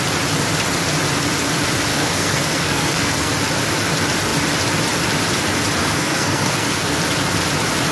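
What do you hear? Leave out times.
Rain falling steadily and densely on trees and open ground, a continuous even hiss that does not let up.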